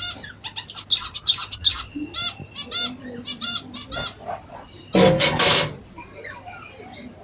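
A flock of budgerigars chirping and chattering in quick runs of short, repeated notes. About five seconds in there is a loud rustling burst lasting under a second.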